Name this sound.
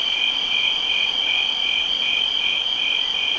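insect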